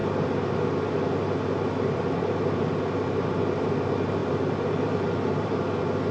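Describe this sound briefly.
Diesel bus engine and transmission heard from inside the passenger saloon, pulling steadily up a long hill under load.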